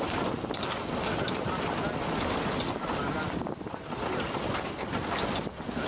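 Wind buffeting the microphone over the low rumble and scattered rattles of a vehicle travelling a rough dirt road.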